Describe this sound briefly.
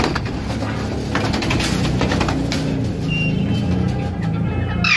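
Ringneck parrots calling in their breeding cages.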